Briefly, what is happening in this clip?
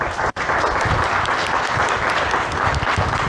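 Audience applauding.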